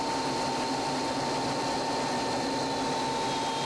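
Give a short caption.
Small aircraft's engine running loudly and steadily at a constant pitch, heard from the cockpit as the plane rolls along the runway.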